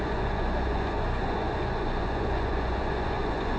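A stopped car's engine idling, heard from inside the cabin: a steady low hum with a hiss over it.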